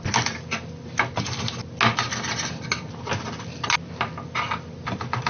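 Kitchen knife tapping and clicking against a wooden cutting board while a raw whole chicken is cut into parts: irregular sharp clicks, the loudest about three and a half seconds in.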